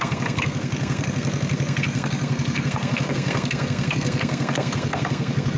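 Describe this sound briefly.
A small engine running steadily with an even, rapid pulse, under sharp splashes and slaps of fish thrashing in a seine net.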